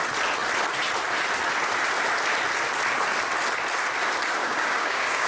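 Audience applauding steadily: dense, sustained clapping from many people.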